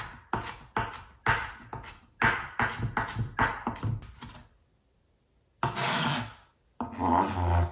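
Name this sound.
knife chopping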